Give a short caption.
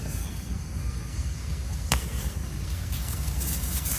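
Steady low wind rumble on the microphone.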